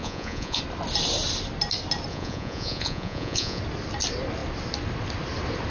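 Two people eating from porcelain bowls: wet chewing, a short slurp about half a second in, and a few sharp clicks of chopsticks against the bowls.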